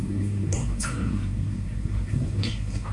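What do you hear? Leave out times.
A person biting and chewing a crispy deep-fried chicken drumstick.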